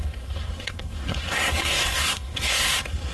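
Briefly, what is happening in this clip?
Rustling and crinkling in several short bursts.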